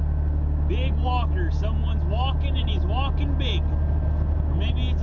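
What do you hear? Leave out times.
Steady low drone of a semi-truck's engine and tyres at highway speed, heard inside the cab with the windows down. A voice-like sound with short rising and falling pitch glides comes and goes over it.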